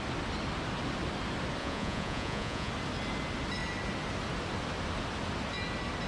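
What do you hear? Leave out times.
Waterfall in heavy flood: a steady, dense rush of water pouring over rocks.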